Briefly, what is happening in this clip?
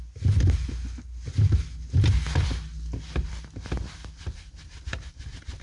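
Rubber-soled winter boot pressing and releasing a car pedal again and again: a string of irregular soft thumps and knocks.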